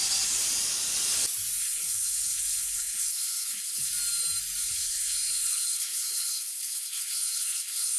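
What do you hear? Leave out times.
Angle grinder running, its disc grinding down a battery-holder housing.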